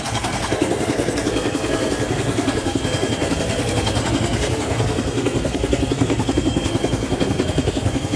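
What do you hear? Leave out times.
Helicopter heard from inside the cabin: a loud, steady drone of rotor and engine with a constant high whine.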